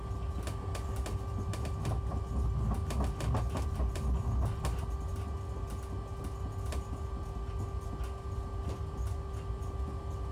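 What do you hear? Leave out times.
Heathrow ULTra pod, a battery-electric driverless car on rubber tyres, heard from inside its cabin as it pulls away and runs along its guideway.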